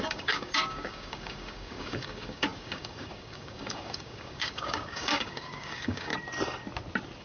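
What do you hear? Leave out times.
Chopsticks and utensils clicking and clinking against plates during fast eating, with chewing. The clicks come irregularly, in small clusters.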